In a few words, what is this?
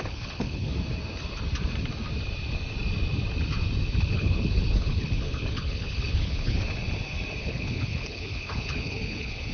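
wind noise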